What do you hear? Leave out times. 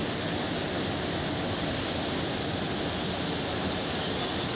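Montreal Metro rubber-tyred train running at speed through a tunnel, heard from inside the car: a loud, steady rush of tyre and tunnel noise.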